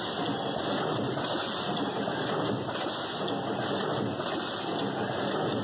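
Automatic packaging line running: a bundling machine and its conveyor belts give a steady mechanical hiss and rattle, with light knocks every half second to a second.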